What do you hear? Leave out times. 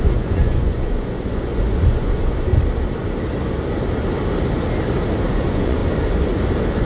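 Steady low rumble and hiss inside a car's cabin.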